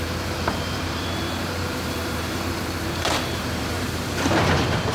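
Excavator working on a burnt-out roof over a steady diesel drone, with a sharp crack a little past halfway and a longer rushing crash about a second later as its grab pulls the roof structure apart.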